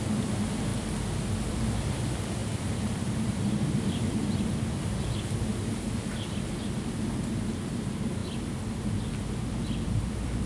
Soundscapes > Nature
wind in a sophora japonica, sounds of countryside
Un peu de vent enregistré à l 'ombre d'un sophora japonica. On entend quelques oiseaux, des chiens, le train qui passe, un peu d'activité humaine, des voitures. Bref, la campagne quoi ! ---------------------------------- A bit of wind recorded in the shade of a Sophora japonica. You can hear some birds, dogs, the passing train, a bit of human activity, cars. In short, the countryside!
bids, campagne, ete, nature, oiseaux, summer, vent, wind